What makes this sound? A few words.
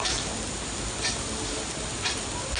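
ticking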